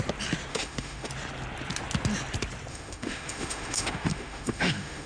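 Fingers peeling a tangerine close to the microphone: faint, irregular crackles, clicks and soft tearing of the rind.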